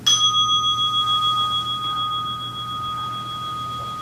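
A meditation bell struck once about a quarter second in, then ringing on with a clear, steady tone that slowly fades. It marks the close of the 30-minute sitting.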